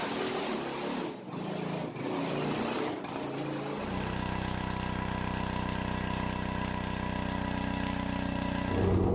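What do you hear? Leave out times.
Small gasoline engines of go-karts and mini bikes running and revving in a quick series of separate clips.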